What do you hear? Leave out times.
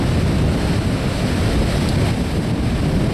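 Muddy floodwater rushing in a steady torrent through a canal channel, with wind noise on the microphone.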